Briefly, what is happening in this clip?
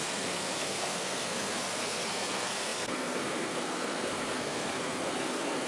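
Mountain stream and waterfall rushing and splashing over rocks in a steady roar of water. The tone of the water changes abruptly a few times as the view switches from one cascade to another.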